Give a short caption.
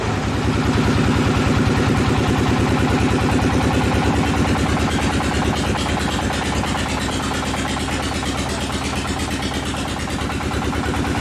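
Band sawmill machinery running steadily.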